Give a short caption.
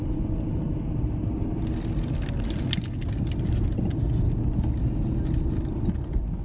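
A car's engine and road noise heard from inside the cabin while driving, a steady low hum.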